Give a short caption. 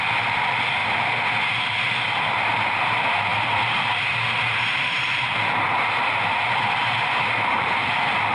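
Steady rush of wind on a helmet-mounted camera's microphone during a military freefall parachute jump.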